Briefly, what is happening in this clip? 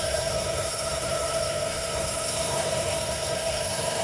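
Scale radio-controlled AS350 model helicopter flying.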